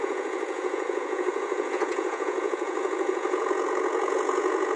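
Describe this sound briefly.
Diesel engine of a JCB 3DX backhoe loader running steadily under working load as its rear bucket digs soil and loads a tractor trolley, with a few knocks and rattles.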